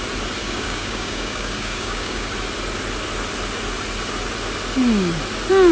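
Steady fan-like background hiss with a low electrical hum. Near the end a person gives two short murmurs: the first falls in pitch, the second rises and then falls.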